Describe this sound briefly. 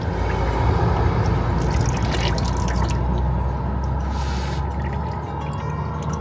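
Running water trickling and splashing.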